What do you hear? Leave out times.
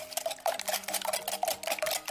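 Wire balloon whisk beating raw whole eggs in a glass bowl, its wires clicking rapidly and rhythmically against the glass.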